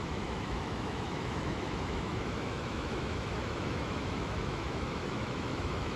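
A flooded mountain stream running thick with mud and rocks, giving a steady rushing noise.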